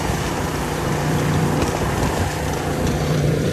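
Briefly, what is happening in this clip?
Diesel engine running steadily at one speed, a low even hum.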